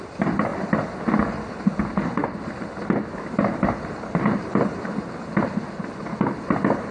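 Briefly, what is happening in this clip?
Fireworks display about a mile away: aerial shells bursting in a rapid, continuous barrage of bangs and crackles over a rolling rumble.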